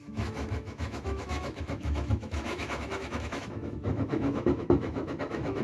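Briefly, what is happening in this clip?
Hand sanding of a steam-bent oak kayak cockpit rim with folded sandpaper, rounding off its sharp edges. It starts as a few slow, uneven rubs.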